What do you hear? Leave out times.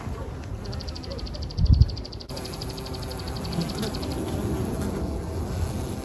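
Honey bees buzzing around a wooden hive: a steady, wavering hum of many wings.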